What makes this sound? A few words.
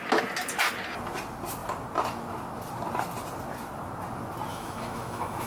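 drill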